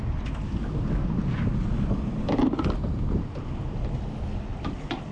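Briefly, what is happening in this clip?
Wind buffeting the microphone aboard a small fishing boat at sea, a steady low rumble with water washing around the hull.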